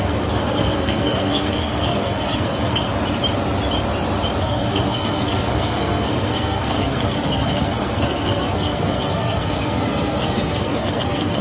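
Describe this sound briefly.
OO gauge model train running on the layout: a steady motor hum with a few light clicks.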